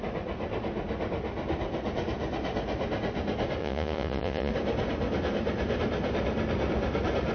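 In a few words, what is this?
steam locomotive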